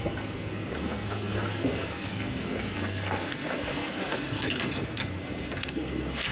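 A small boat's steady background noise with an intermittent low hum, and a few sharp clicks, the clearest about five and a half seconds in and again near the end.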